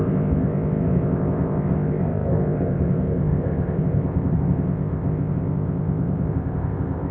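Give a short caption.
Boeing 767-300ER jet engines in reverse thrust on the landing rollout: a loud, steady rumble that slowly fades as the airliner decelerates.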